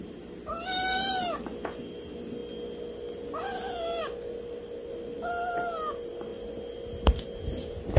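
White kitten meowing three times, each short call rising and falling in pitch, a few seconds apart. Near the end, a burst of knocks and rustling.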